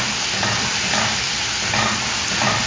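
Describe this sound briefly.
Sliced onions, green chillies and curry leaves sizzling in hot oil in a non-stick kadai, sautéing toward golden brown, while a wooden spatula stirs and scrapes the pan in a steady run of strokes.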